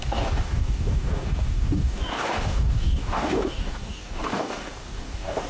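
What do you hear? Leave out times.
River water splashing and sloshing as a person wades and works her hands in the water beside a bamboo raft, with wind rumbling on the microphone.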